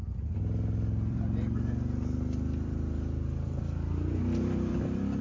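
Vehicle engine pulling under throttle, rising in level about half a second in and climbing slowly in pitch. The pitch wavers about four seconds in, then holds higher to the end.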